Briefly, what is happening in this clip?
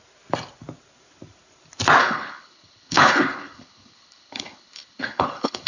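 Chef's knife chopping cauliflower and broccoli on a wooden cutting board: about a dozen chops at uneven intervals, each a sharp knock of the blade on the board.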